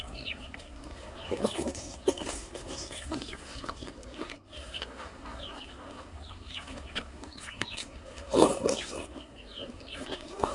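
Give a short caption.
Close-up eating sounds from a meatball and noodle soup: chewing, wooden spoons clicking against ceramic bowls, and wet slurps.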